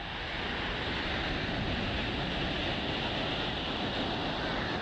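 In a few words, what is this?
surf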